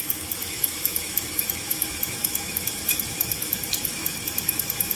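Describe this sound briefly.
The Ultima Mudfox kinetic sculpture's motors and gear mechanism running.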